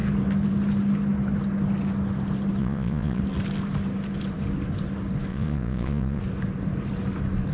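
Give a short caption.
A steady low hum from a small motor, holding one pitch throughout, over faint wind and water noise.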